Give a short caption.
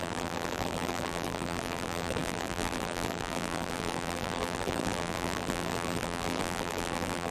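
Steady rushing water, an even, unbroken hiss of the kind a waterfall or fast stream makes, with no change in level and no animal calls.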